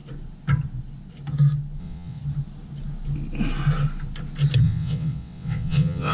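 Scattered light metallic clicks and knocks as linkage rods are pushed onto a Ford 2000 tractor's carburetor by hand, with two short stretches of rustling handling noise.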